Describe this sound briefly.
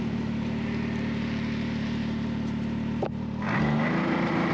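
Snowmobile engine running under way, heard from the rider's seat.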